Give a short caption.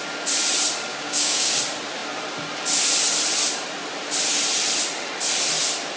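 Air-fed paint spray gun laying down base coat, its trigger pulled and released in many short bursts of hiss.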